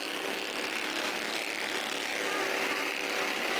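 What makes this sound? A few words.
race car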